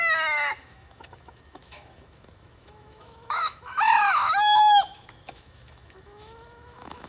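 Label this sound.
chicken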